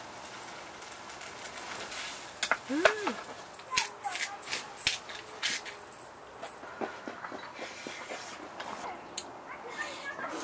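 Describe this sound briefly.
Eating noise: stainless steel chopsticks and tongs clicking against a steel pot and bowl.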